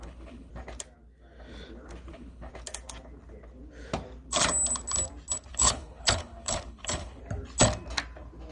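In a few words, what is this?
ratchet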